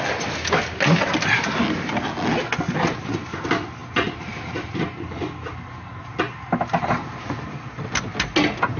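Scattered light clicks, knocks and rattles of a fuel pump assembly and its plastic fittings being handled and worked into the fuel-tank opening.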